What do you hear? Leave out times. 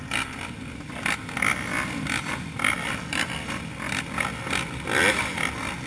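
A row of motocross bikes, the rider's Kawasaki KX 250 among them, idling at the starting line with many short, sharp throttle blips.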